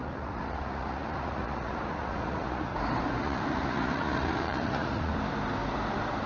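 Diesel engine of a double-decker intercity coach running as the coach drives slowly past at close range. The sound gets a little louder about halfway through as the rear engine bay comes by.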